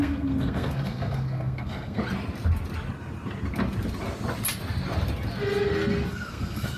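Yamaman Yukarigaoka Line rubber-tyred new-transit car running along its concrete guideway, heard from the driver's cab: a steady low rumble with scattered clicks and knocks. A short falling whine comes at the start, a sharp knock about two and a half seconds in, and another short whine about five and a half seconds in.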